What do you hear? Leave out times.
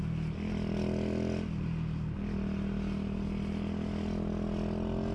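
Honda Monkey's single-cylinder four-stroke engine, bored up to 75cc with a Kitaco kit, running through a Takegawa Z muffler while riding. The engine note rises and drops back several times.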